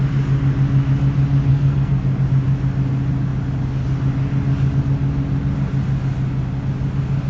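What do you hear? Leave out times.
Vehicle engine idling, a steady low hum with a fast, even pulse, heard from inside the cab.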